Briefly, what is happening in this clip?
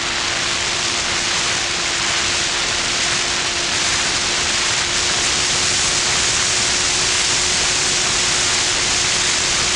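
Wind rushing over the onboard camera's microphone of an FPV Raptor model plane in flight, with a steady motor-and-propeller hum underneath.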